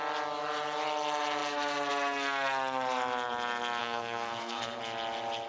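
Engine and propeller of a large-scale radio-controlled Bearcat or Corsair warbird model flying past. The engine note is a steady drone that slowly falls in pitch as the model goes by, dropping a step lower about three and a half seconds in.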